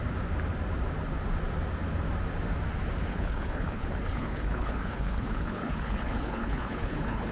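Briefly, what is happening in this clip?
Steady road traffic noise, a continuous low rumble with a hiss above it.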